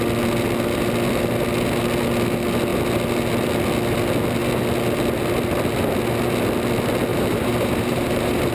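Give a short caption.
Gyrocopter engine and pusher propeller running at high power through the take-off run and low climb.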